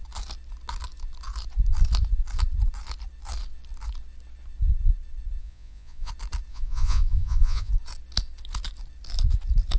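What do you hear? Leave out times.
An eastern lubber grasshopper chewing a leaf.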